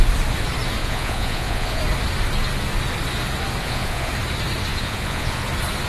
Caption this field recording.
Morning in the park, Traffic Sound, Birds singing, Binaural recordings